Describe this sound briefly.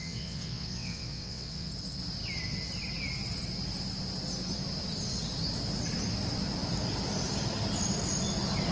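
Outdoor ambience: a steady high insect drone.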